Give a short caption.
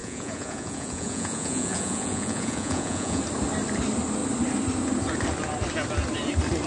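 Busy city street ambience: passers-by talking and a tram on the tracks alongside.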